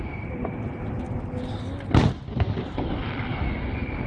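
Fireworks display: one loud firework shell bursting about two seconds in, with fainter pops and crackles around it.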